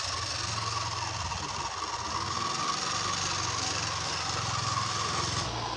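A radio-controlled toy dump truck running under a full load, making a steady engine-like drone with a low rumble and some rattle.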